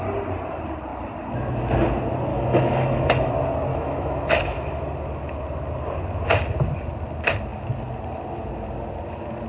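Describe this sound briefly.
Gerber Gator kukri machete chopping into shrub branches.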